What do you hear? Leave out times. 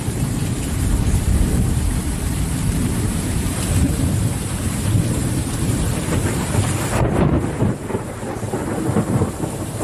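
Thunderstorm: steady rain falling, with low thunder rumbling on and off.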